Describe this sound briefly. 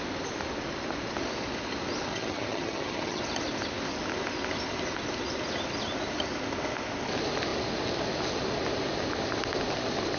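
A steady rushing noise with a few light clicks and taps scattered through it.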